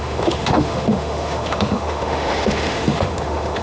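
Water lapping against a fishing boat's hull, with scattered soft ticks and knocks at irregular moments over a faint, steady low hum.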